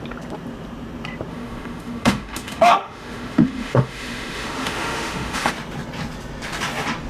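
Objects being handled at a table: several sharp knocks and clicks a little over two seconds in, the loudest near the middle, then a stretch of soft rustling.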